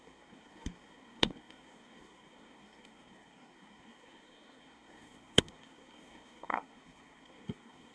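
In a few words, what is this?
knife chopping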